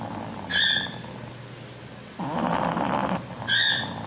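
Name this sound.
pet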